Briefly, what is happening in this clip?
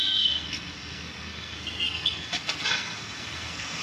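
Steady road traffic noise with repeated vehicle horn toots.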